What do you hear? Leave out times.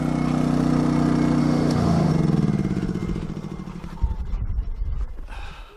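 Portable generator engine running steadily, growing louder as it is approached.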